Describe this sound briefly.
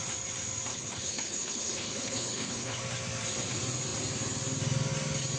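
Electric bench grinder running steadily with a high whine, a steel toolbit being ground against its wheel.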